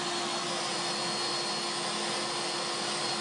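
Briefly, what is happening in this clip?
CNC router spindle running steadily with a high whine while its bit carves a sign into a wooden board.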